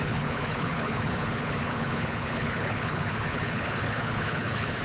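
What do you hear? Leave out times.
Heavy diesel machinery engine running steadily under load, as a hydraulic pile driver's crane lifts and places concrete piles.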